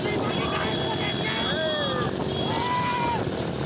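Motorcycle engine and road and wind rumble, steady, from a bike riding alongside a cart race, with men shouting a couple of long calls over it about two and three seconds in.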